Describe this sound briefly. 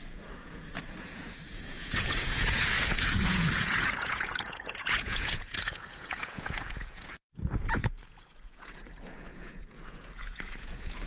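Seawater splashing and sloshing right at a waterline action camera on a bodyboard.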